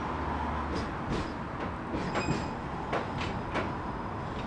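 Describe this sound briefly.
Type 71-623.02 tram running along the track, heard from inside the car: a steady rumble with a series of irregular sharp clicks and knocks from the wheels and body.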